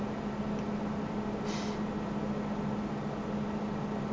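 A steady low hum over constant background noise, with one short hiss a little under two seconds in.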